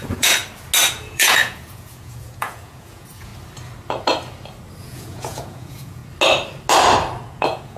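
Hammer blows driving a ceiling fan's ball bearings out of the motor's end plates: a run of sharp metallic knocks, about five in quick succession at the start, a couple of spaced strikes mid-way, then another cluster of four or five near the end.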